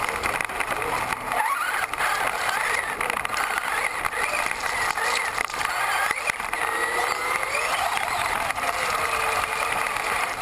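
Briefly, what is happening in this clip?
Onboard sound of a Traxxas Stampede 4x4 VXL's Velineon brushless motor and gears whining, rising and falling in pitch as the RC truck speeds up and slows, over a steady rush of tyre and ground noise. Heard from a camera mounted on the truck itself.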